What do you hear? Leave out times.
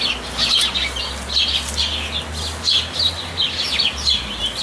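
Dense, irregular chirping of small birds.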